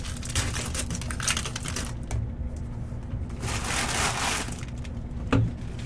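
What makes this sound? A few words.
card pack wrapper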